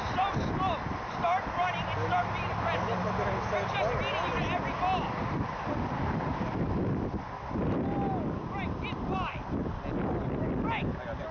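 Wind buffeting the camera microphone in a steady rumble, with distant voices calling out.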